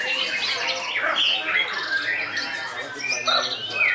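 Young white-rumped shama singing a fast, varied run of whistled notes and glides, overlapping with the songs of other caged birds.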